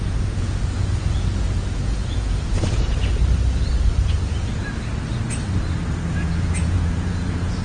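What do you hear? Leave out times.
A flying insect buzzing in a low, steady drone, with faint short bird chirps now and then.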